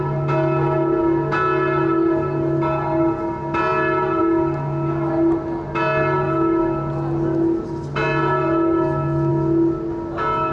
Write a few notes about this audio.
Bells ringing on a Sunday at 6pm